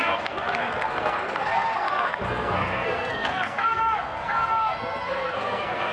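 Many voices yelling and shouting over each other, a football crowd cheering during a play, with the loudest calls about two-thirds of the way in.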